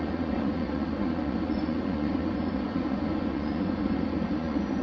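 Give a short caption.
Diesel railcar running along the line: a steady mix of engine hum and rolling noise, with no change in pace.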